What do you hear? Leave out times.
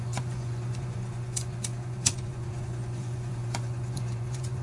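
Scattered small, sharp clicks and taps of a screwdriver and fingers on a laptop's motherboard, its screws and its ribbon-cable and antenna connectors as they are undone.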